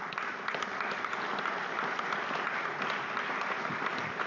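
Audience applauding: many people clapping in a steady patter.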